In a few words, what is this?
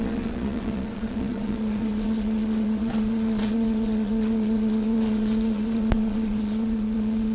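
compactor motor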